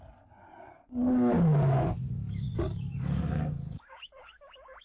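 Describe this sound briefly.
Animal calls in quick succession.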